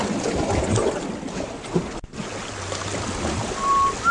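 Small waves lapping and trickling against coral rock at the water's edge, with some wind. Near the end a clear whistle starts, stepping up in pitch over a couple of notes.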